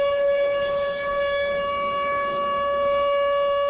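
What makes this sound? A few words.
air-raid siren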